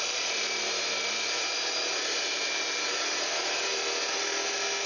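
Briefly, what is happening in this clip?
Abrasive chop saw cutting through steel angle iron: a loud, steady grinding whine.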